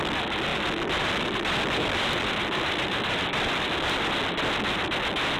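Taiko drum ensemble drumming on large barrel drums, loud enough that the recording is overloaded into a dense distorted noise with many drum strikes.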